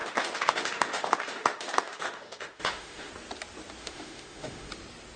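A small audience applauding, which dies away about two and a half seconds in.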